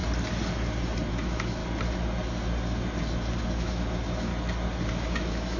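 A steady low hum with a few faint, light clicks from lock hardware being handled as a wire is fed through the door lock.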